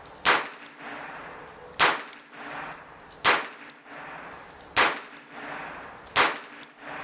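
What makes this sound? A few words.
pistol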